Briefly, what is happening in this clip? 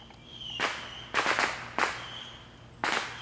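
Firecrackers going off.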